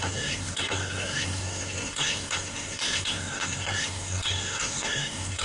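Rear drum-brake shoe adjuster being turned with a flat-blade screwdriver, clicking one notch at a time as the shoes are set out toward the drum. Single clicks come at uneven intervals, with a quick run of several near the end.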